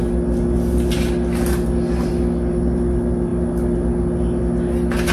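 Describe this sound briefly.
Spice shaker being shaken over raw fish fillets in short spells of rapid rattling.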